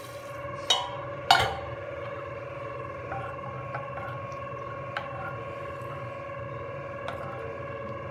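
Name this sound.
tempering sizzle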